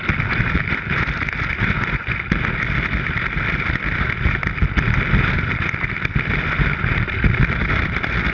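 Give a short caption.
Steady rushing noise of skiing heard through a ski-mounted GoPro: wind over the camera housing, with the hiss and low rumble of the skis running over snow.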